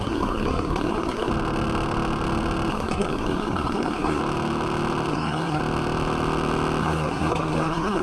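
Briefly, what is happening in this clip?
Motorcycle engine running on the move.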